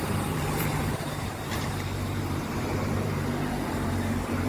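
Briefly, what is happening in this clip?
JCB telescopic handler's diesel engine running as the machine drives about, its note rising and falling with the throttle.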